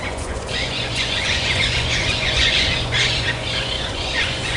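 Birds chirping in a busy, high-pitched chorus that comes and goes in bursts, over a low steady hum.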